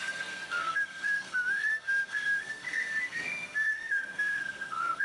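A man whistling a tune, a single clear note at a time, stepping up and down between short held notes.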